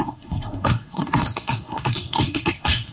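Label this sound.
bottle cap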